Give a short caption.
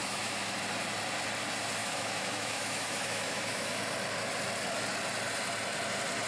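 Bizon combine harvester running steadily as it drives across a stubble field: its diesel engine and machinery hold a constant pitch, with no revving.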